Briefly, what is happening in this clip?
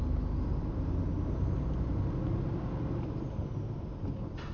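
DAF truck's diesel engine running while driving, heard from inside the cab as a steady low rumble. Scattered clicks and knocks sound over it.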